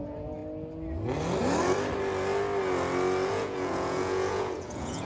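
Dodge Charger doing a burnout: the engine idles, then about a second in revs sharply up and holds high while the rear tyres spin, before dropping off near the end.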